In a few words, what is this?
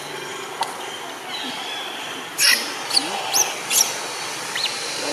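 monkey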